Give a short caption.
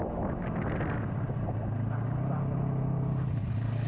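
Yamaha snowmobile engine running under way, its pitch rising and falling with the throttle several times before settling into a steady drone.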